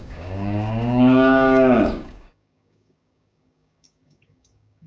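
Cow mooing: the end of one low call, then a second, longer call that rises and falls in pitch and stops about two and a half seconds in. A few faint clicks near the end.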